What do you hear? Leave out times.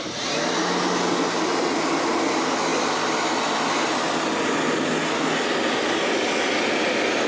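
Pressure washer spraying water onto an air conditioner's evaporator coil at turned-down pressure, a steady spray.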